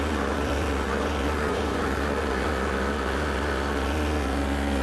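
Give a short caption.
Kubota LX-series compact tractor's diesel engine running under heavy load, straining against a chained load cell in high range, first gear.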